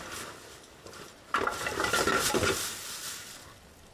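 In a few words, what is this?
handling noise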